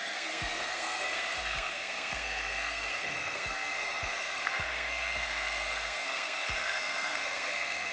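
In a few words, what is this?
hand mixer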